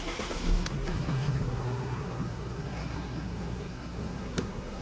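Mercedes-Benz E350 Coupe's V6 engine starting, heard from inside the cabin: a brief crank and a low thump as it catches just under a second in, then a steady idle that settles down.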